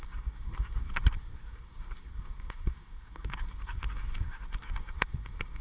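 Mountain bike ridden over a bumpy dirt trail: a steady low rumble of the tyres on the ground with frequent irregular clicks and knocks as the bike rattles, picked up by a camera mounted on the handlebars.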